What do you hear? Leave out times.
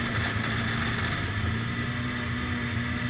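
Ski-Doo snowmobile engine running at a steady cruising speed.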